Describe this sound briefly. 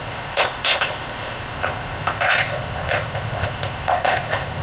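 Irregular light clicks and taps of small metal hardware as nuts and a bolt are fitted by hand to fasten a fuel tank onto a small engine, over a steady low hum.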